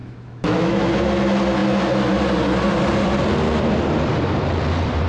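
Pulling truck's engine running hard as it drags a weight-transfer sled at a truck pull, with crowd noise underneath; it starts abruptly about half a second in and settles into a deeper, lower drone about halfway through.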